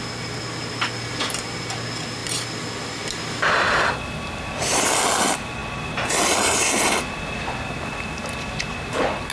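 Ramyeon noodles from a tteokbokki pan being slurped: three loud slurps about three, four and a half, and six seconds in. A few light clinks of metal chopsticks against a small steel bowl come before and after. The noodles are hot.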